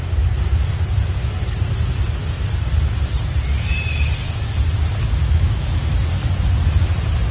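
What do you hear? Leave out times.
Steady insect chorus, an even high-pitched drone, over a constant low rumble.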